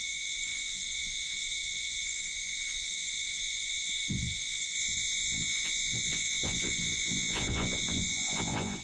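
Steady night chorus of calling insects and frogs, a high-pitched ringing at several pitches at once. Irregular knocks and rustles of handling come in the middle and stop about eight and a half seconds in.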